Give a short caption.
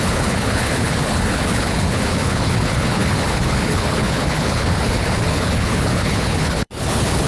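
Sunwapta Falls and the rapids of the Sunwapta River: a steady loud rush of white water.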